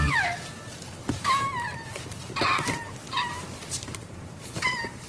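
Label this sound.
crow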